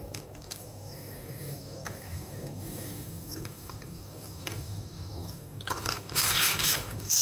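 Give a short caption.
Paper rustling with scattered light clicks and taps as a calendar sheet is creased along a steel ruler.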